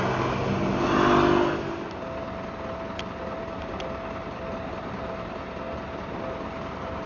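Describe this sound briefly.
Seibu Railway electric commuter trains running by on the track.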